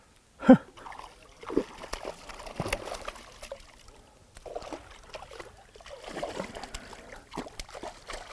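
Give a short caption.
A hooked trout splashing and thrashing at the surface of the lake.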